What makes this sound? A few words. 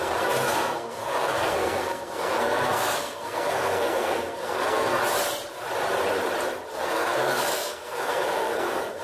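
breathing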